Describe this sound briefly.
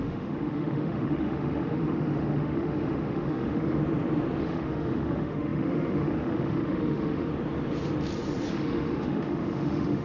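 Cabin noise of a Mercedes EQB 350 4MATIC electric SUV on the move: a steady, low tyre-and-road rumble that holds even throughout.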